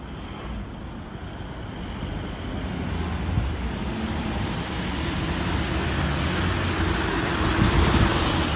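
A road vehicle passing close by: low engine rumble and tyre hiss build up over several seconds, are loudest near the end, then begin to ease off.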